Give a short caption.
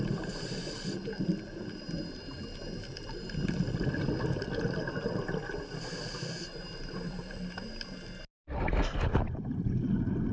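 Scuba regulator breathing underwater.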